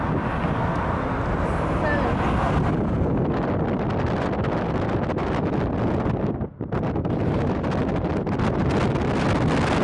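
Wind buffeting the microphone of a camera carried in a moving car, over road noise. It drops out briefly once, about seven seconds in.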